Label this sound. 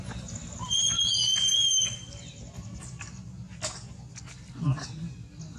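monkey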